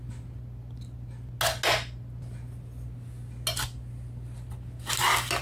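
Metal spoon scraping and scooping pan juices across baking paper in a roasting tray: three short scrapes, about one and a half seconds in, about three and a half seconds in, and a longer one near the end.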